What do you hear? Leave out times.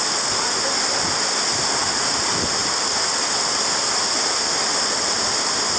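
Waterfall.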